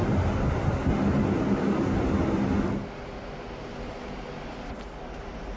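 Güntner refrigeration unit with its fan running: a loud, steady noise with a low hum. About three seconds in it cuts off abruptly to a quieter, steady machinery hum.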